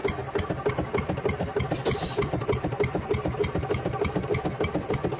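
Small engine idling with a steady, rapid putter of even knocks, the sound of a two-wheel walking tractor's engine.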